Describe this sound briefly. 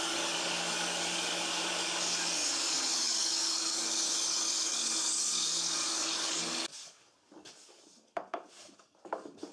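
Wooden workpieces handled and set down with scattered knocks and clacks.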